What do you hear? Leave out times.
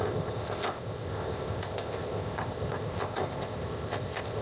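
Plastic clicks and snaps from the HP Officejet R80's casing being handled and pried apart, irregular.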